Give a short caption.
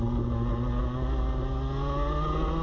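Two-stroke racing kart engine heard from on board.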